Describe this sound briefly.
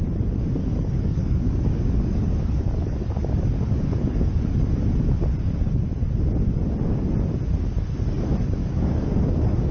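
Wind buffeting the microphone of a camera on a tandem paraglider in flight.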